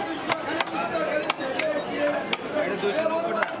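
A carp being scaled and cut against an upright fixed bonti blade: irregular sharp scraping clicks, about seven of them, as the fish is drawn across the edge. Voices chatter throughout.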